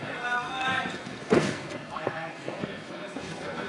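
A voice shouting from ringside over the hall's background noise, then a sharp smack of a blow landing about one and a half seconds in, with a softer knock shortly after.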